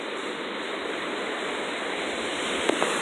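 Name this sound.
ocean surf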